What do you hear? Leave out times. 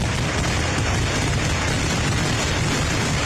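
Fireworks barrage: explosions so rapid and close together that they merge into one continuous, loud din that overloads the recording.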